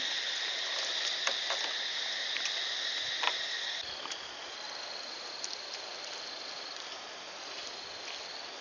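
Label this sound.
insects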